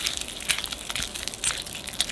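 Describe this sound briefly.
Wire balloon whisk beating mascarpone cheese and sugar in a glass bowl. First come separate clicks as the wires tap and scrape the glass.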